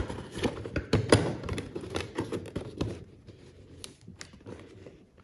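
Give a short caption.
Cardboard packaging and clear plastic bags being handled: flaps opened, plastic crinkling and tearing as a boxed figure and its parts are unwrapped, with frequent sharp taps and knocks.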